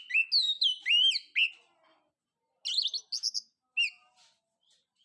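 Chestnut-capped thrush (anis kembang) singing: a loud run of swooping whistled notes for about two seconds, then after a short pause a quick, higher-pitched phrase and one last note.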